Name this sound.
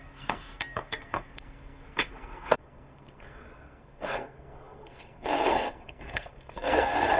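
noodle slurping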